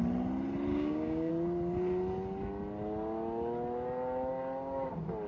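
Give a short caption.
Lamborghini Aventador V12 accelerating hard away.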